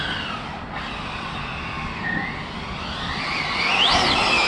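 Twin electric motors of an Arrma Felony RC car whining as it drives on asphalt, over a steady hiss. The whine fades about a second in, then climbs sharply in pitch as the car is throttled up near the end and falls away again.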